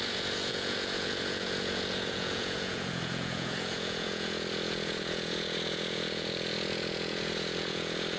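Honda Astrea Grand's single-cylinder four-stroke engine, breathing through a bored-out Supra X 125 FI muffler, running steadily while the motorcycle is ridden on the road. The engine note changes about two and a half to three and a half seconds in, then holds even.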